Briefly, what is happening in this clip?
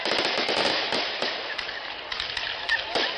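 Fireworks bursting overhead in rapid volleys of sharp pops and cracks.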